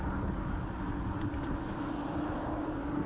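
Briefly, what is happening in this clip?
Wind rushing and buffeting over the camera microphone on a moving electric bike.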